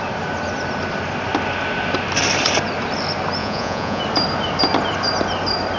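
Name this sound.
bird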